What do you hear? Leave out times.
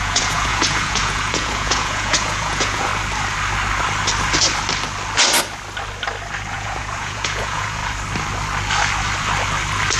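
Steady hiss of rain from a thunderstorm, with scattered clinks and knocks of crockery and glass.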